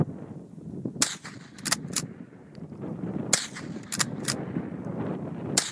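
Three .22 rifle shots, sharp cracks about two seconds apart. Each is followed by two quick clicks as the slide of the pump-action rifle is worked back and forth to chamber the next round.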